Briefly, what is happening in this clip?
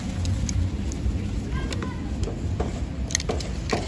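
Outdoor wind rumbling steadily on the microphone, with faint scattered clicks and ticks.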